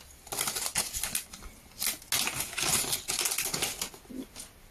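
Small tools and parts being handled on a workbench: irregular runs of light clicks and rattles that die away about a second before the end.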